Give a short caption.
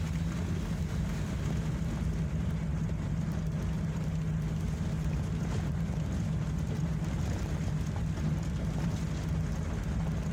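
Vehicle engine running steadily while driving along a rough road, a constant low drone over road noise.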